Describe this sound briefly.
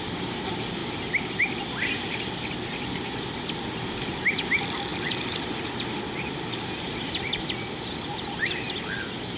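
Many short, high bird chirps and whistles scattered throughout, over a steady low rushing background.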